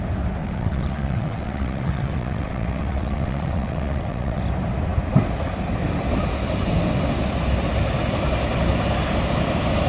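First-generation diesel multiple unit arriving at the platform: a steady low diesel rumble with wheel noise, growing slightly louder as it draws near, and a single sharp click about five seconds in.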